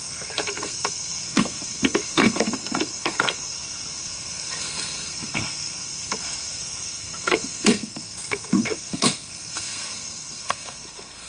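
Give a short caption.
Insects chirring in a steady high drone, with scattered sharp clicks and knocks of plastic valve box lids being handled and pressed onto PVC pipe risers.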